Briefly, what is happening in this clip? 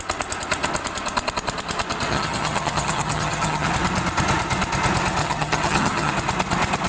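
Small single-cylinder diesel engine of a concrete mixer running steadily, with a fast, even firing beat.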